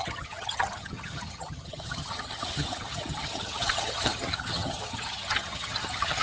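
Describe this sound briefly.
Pond water splashing and sloshing as a fishing net is hauled through it, with many small irregular splashes.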